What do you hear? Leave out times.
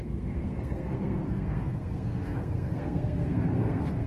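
Outdoor ambience.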